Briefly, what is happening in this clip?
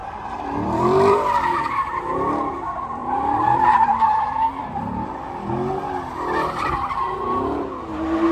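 Cars doing donuts: engines revved up and down over and over while the spinning rear tires screech steadily, with louder surges as the cars whip around.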